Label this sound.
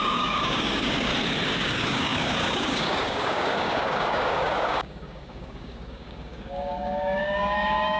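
steam whistle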